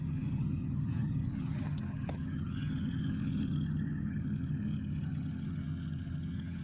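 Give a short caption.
Small engine of a child's quad bike (ATV) running at a steady speed, its hum holding one constant pitch.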